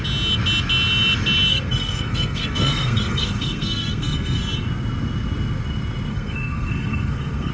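Many motorcycle engines running at low speed in a slow-moving pack, the Honda Gold Wing 1800's flat-six among them. Over them a high-pitched tone pulses rapidly for about the first half, then settles into one steady high tone.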